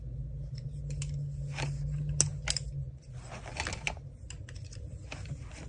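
Paint brushes clicking and rattling against one another as they are picked through in a brush holder: a string of light clicks, with a louder knock about two seconds in.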